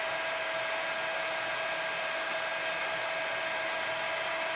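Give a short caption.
Embossing heat tool blowing steadily, a fan hiss with a faint steady whine, as it melts thick clear embossing powder from the back of the paper.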